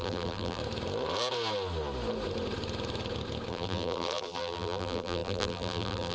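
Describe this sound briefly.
Arctic Cat Wildcat XX side-by-side's three-cylinder engine through an XDR Competition single stainless exhaust with a round race muffler.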